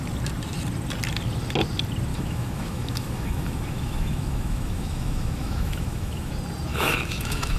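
Cooked giant prawns being peeled by hand, their shells crackling, with one sharp crack about one and a half seconds in. A low wind rumble on the microphone runs underneath.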